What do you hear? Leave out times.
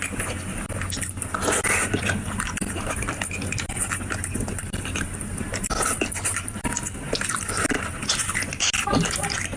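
A person chewing fish head curry, with scattered short crunches and small clicks.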